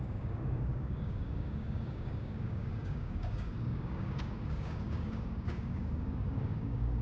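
Steady low rumble of street traffic, with a few faint clicks around the middle.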